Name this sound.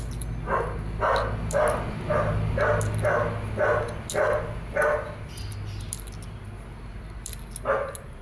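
dog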